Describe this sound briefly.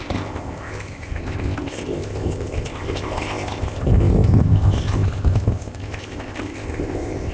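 Boat out on the river: water noise under a steady low hum.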